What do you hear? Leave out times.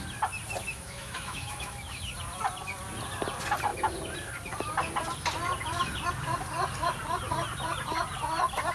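Chickens clucking.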